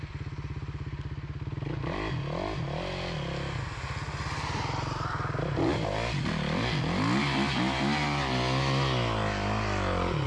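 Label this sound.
dirt bike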